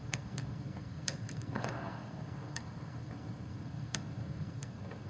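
Light, irregular metallic clicks of a lock pick and tension wrench working the pins of a pin-tumbler challenge lock (K1 Locks 'Camouflage'), about eight in all, the three sharpest about a second and a half apart, with a short soft rustle about two seconds in.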